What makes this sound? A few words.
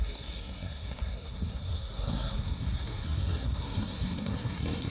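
model airplane engine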